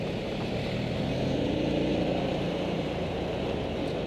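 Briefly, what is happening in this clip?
Motorcycle engine running on a gravel track, heard from on board the bike with wind noise over the microphone.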